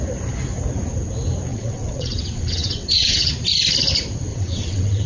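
Blue-gray tanager calling: three high calls a little past the middle, a faint one followed by two loud ones in quick succession, each dropping slightly in pitch.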